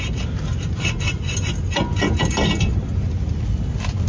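Front brake rotor being worked off the rusty wheel hub by hand: a run of scraping knocks as it slides over the wheel studs, and one loud metallic clang that rings briefly about two seconds in.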